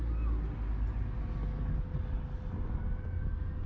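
A car door shuts with a single sharp click just after the start, followed by a steady low rumble with a faint steady hum.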